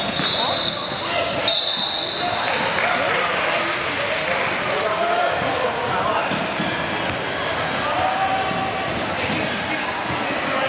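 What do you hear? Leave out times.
Basketball bouncing on a hardwood gym floor among players and spectators talking indistinctly, all echoing in a large hall.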